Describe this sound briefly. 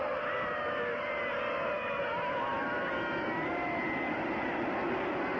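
Movie soundtrack.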